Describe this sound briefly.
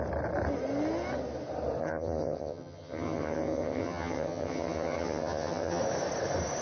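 Road vehicle driving at speed: a steady drone of engine, tyre and wind noise.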